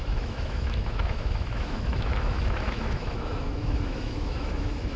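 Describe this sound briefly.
Steady wind rumble on a mountain biker's camera microphone while riding downhill singletrack, with scattered knocks and rattles from the bike and tyres over the dirt trail.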